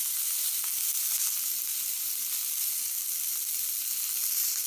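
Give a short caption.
Steak, sausage and vegetables sizzling in a small cast-iron skillet: a steady frying hiss.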